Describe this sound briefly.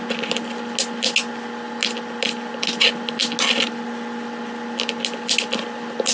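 Kitchen knife chopping green beans and red onion on a wooden cutting board: sharp taps of the blade striking the board.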